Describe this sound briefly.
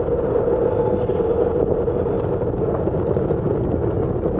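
Steady wind and road rumble picked up by a camera mounted on a moving bicycle, with a constant low hum and no distinct events.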